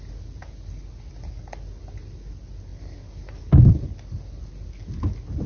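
A vervet monkey feeding on maize kernels on a tree stump right by the microphone: faint clicks of kernels being handled, one dull thump a little under four seconds in, and a few softer knocks about a second later.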